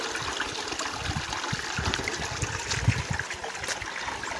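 Steady rush and trickle of a river flowing over rocks, with a few low rumbles in the middle.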